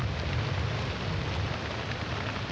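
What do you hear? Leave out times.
Volcanic eruption with lava fountaining.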